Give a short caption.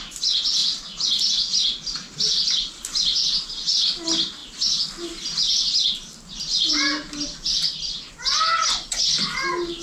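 A flock of small birds chirping busily and continuously.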